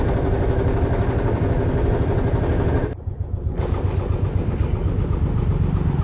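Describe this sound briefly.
Motorcycle engine running steadily at road speed, with wind rushing over the microphone.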